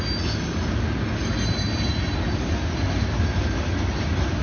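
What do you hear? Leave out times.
Loaded hopper cars of a 106-car freight rock train rolling past: a steady, loud rumble of steel wheels on rail, with brief high wheel squeals now and then.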